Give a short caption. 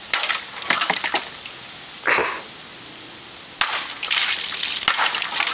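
A 12-inch chef knife slashing through water-filled plastic milk jugs.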